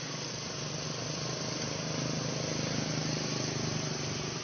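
A motor engine running steadily in the background, a low hum that grows a little louder around the middle.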